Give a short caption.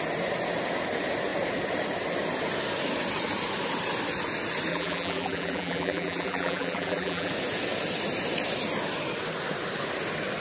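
Steady, even hiss of background noise at the riverbank.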